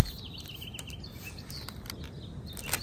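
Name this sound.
outdoor ambience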